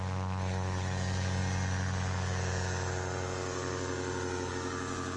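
Sky Engines paramotor engine and propeller running loud and steady at takeoff power as the pilot launches, with an even pitch that sinks slightly in the second half.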